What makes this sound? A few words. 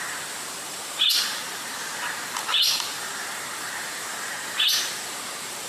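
bulbul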